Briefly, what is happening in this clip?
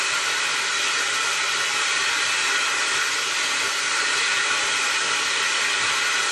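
Narrow-gauge steam locomotive's whistle.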